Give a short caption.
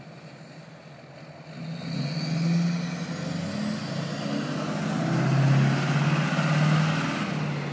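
Duramax V8 turbodiesel of a 2004 Silverado 2500HD plow truck running through a 5-inch MBRP exhaust as the truck drives past.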